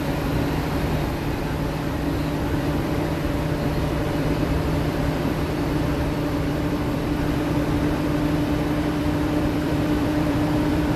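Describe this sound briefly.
Ashok Leyland sleeper bus engine and road noise heard from the driver's cabin, running steadily at highway speed while overtaking.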